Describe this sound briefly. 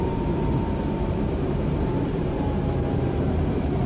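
Cabin noise of a Scania Citywide city bus on the move: steady engine and road rumble.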